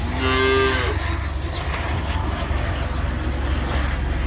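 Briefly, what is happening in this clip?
Holstein calf mooing.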